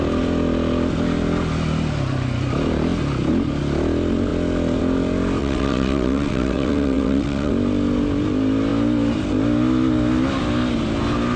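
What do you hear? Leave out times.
Race quad's engine revving hard under full throttle, its pitch climbing and falling again and again as the rider shifts and backs off.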